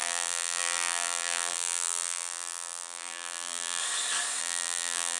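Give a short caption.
Corded electric drill boring into a wooden board.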